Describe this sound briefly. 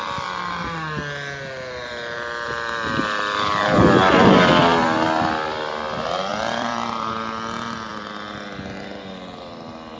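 Radio-controlled model aeroplane flying overhead, its small engine buzzing steadily as the pitch rises and falls.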